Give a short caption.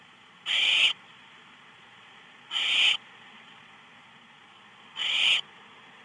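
Barn owl nestlings giving their rasping, hissing begging call, the "snore".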